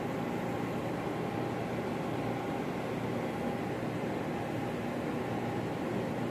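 Steady, loud drone of running ventilation machinery: a low hum with a faint steady whine above it, unchanging throughout.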